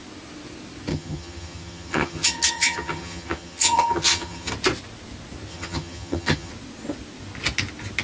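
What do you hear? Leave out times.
Hands handling and fastening black electrical cable: scattered sharp clicks and knocks.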